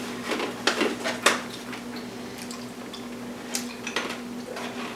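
Scattered faint crunches and clicks from roasted broad bean crisps being chewed and their snack bag being handled, over a steady low hum.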